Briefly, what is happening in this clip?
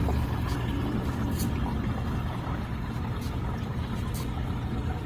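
Water swirling and splashing in a glass vortex water fountain, over the steady hum of its small water pump.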